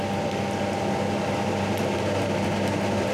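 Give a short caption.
Steady electric hum of commercial kitchen equipment, growing slightly louder, with a few faint light clicks of a metal spoon.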